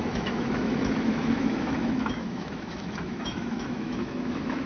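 A motor vehicle's engine running steadily with a low, even hum, with a few faint clicks over it.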